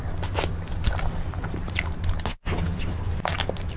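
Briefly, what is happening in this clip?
Close-up eating sounds: wet mouth clicks and chewing of spoonfuls of mousse cake, with a spoon scooping into the cake, over a low steady hum.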